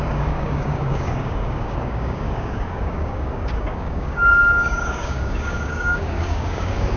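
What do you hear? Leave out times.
City street traffic: a steady rumble of passing cars, trucks and buses.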